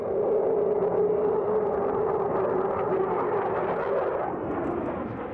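Jet noise from an SR-71 Blackbird's twin Pratt & Whitney J58 engines as it flies past: a steady rushing sound with a strong low hum, easing off near the end.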